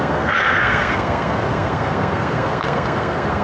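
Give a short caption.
Low, steady rumble of a distant diesel freight train drawing near, led by GE Evolution Series locomotives.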